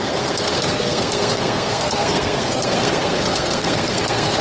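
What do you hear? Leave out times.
Petratto Mini Metro folder gluer running: a steady mechanical clatter from its belts and rollers, with a faint steady hum and many quick irregular clicks.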